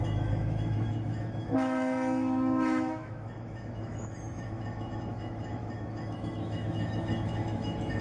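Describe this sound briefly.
EMD SW900 switcher locomotive sounding its horn in the grade-crossing pattern, long, long, short, long, the last blast the longest, over the steady rumble of its diesel engine as it rolls past with tank cars.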